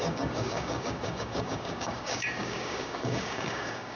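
Flush-cut saw, its blade held flat on the wood, sawing a wooden bung off flush with quick, faint back-and-forth strokes, about six a second. A single sharp click about two and a half seconds in.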